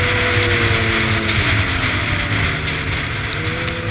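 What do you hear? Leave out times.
Snowmobile engine running at speed, its pitch dropping and climbing back several times as the throttle is eased off and opened up again.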